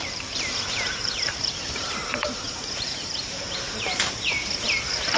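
A bird repeating short falling chirps over a steady high insect drone, with two sharp clicks about two seconds in.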